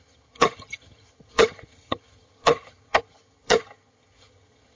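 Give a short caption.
Axe knocking against a wooden peg set in a raft log.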